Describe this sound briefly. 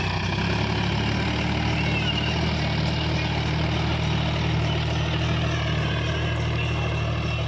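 Massey Ferguson 8055 tractor's diesel engine running steadily under load as it pulls a nine-tine spring cultivator through wet, hard soil.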